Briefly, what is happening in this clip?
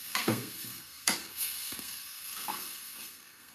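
Utensils knocking and scraping against a cooking pan while ground masala is added to chicken and stirred. About seven sharp knocks are spread out.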